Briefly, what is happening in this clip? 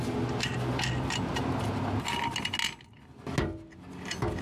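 Small metal clinks and scrapes of nuts and bolts being fitted by hand at the flange joint of a new catalytic converter, over a low steady hum.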